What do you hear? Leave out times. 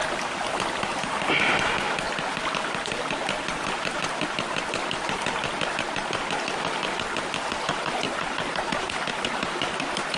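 Shallow stream running.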